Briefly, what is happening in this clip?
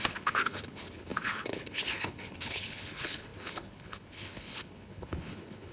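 Pages of a paperback book being turned and handled by hand.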